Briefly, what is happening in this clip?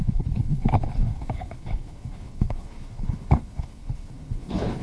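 Low rumble and bumps of an action camera being carried and handled, with scattered sharp clicks.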